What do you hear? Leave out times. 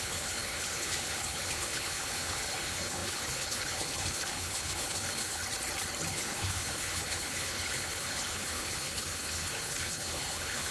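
Kitchen tap spraying water into a stainless steel bowl in a sink while a plastic brush scrubs abalone shells.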